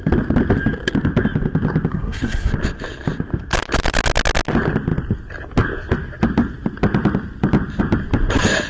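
Planet Eclipse CS1 paintball marker firing in quick strings. The loudest is a very fast string of about ten shots in a second near the middle, with shorter strings before and near the end and scattered single pops and knocks in between.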